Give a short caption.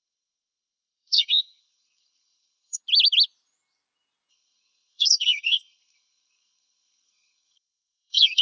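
Philadelphia vireo singing.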